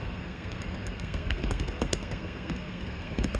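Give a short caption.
Typing on a computer keyboard.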